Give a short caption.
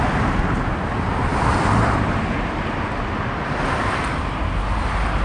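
Car traffic on the street: passing cars' tyre and engine noise swelling and fading several times over a steady low rumble.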